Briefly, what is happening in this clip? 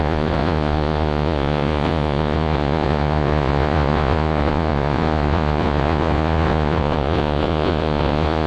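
Loud, steady rush of river water pouring over a lock-and-dam spillway, an unbroken wash of noise with no change in level.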